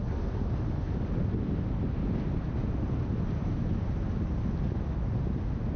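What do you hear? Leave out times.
Steady low rumble of wind and road noise from a car driving along a city street, with wind buffeting the microphone.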